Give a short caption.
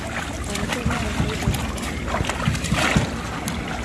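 Water splashing from a child swimming freestyle: arm strokes and kicking feet churn the surface in an irregular run of splashes.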